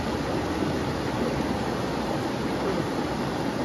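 Hill stream cascading in small falls over boulders: a steady, unbroken rush of water.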